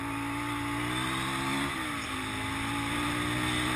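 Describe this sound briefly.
Polaris Outlaw 500 ATV's single-cylinder four-stroke engine under way on a dirt trail, its pitch repeatedly rising and falling as the throttle is worked, over a steady rush of wind and tyre noise.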